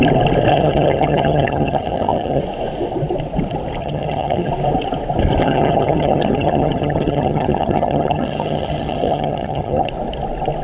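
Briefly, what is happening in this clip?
Underwater, through a camera housing.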